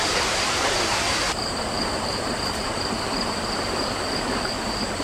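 A steady rushing hiss of water that switches abruptly, about one and a half seconds in, to a softer running stream with an insect trilling continuously at a high pitch.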